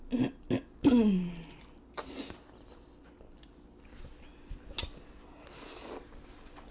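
Close-up mukbang eating sounds: spaghetti slurped and chewed, with light clicks of forks on plates. The loudest is a short vocal sound, falling in pitch, about half a second in. Hissy slurps come about two seconds in and again near the end.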